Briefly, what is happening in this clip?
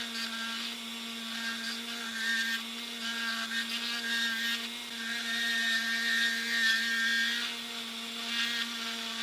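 Handheld rotary tool with a side-cutting bit running at a steady high whine while it grinds semi-hardened JB Weld epoxy putty, the rasping of the cut rising and falling as the bit bites in.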